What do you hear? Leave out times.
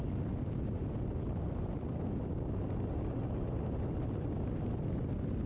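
Wind rushing past the open door of a small high-wing jump plane in flight, mixed with its engine noise: a loud, steady rush.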